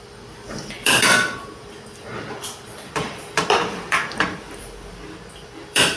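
A spatula knocking and scraping in a plastic mixing bowl and marinated chicken drumsticks being set into an air fryer basket: a handful of sharp knocks, the loudest about a second in and near the end.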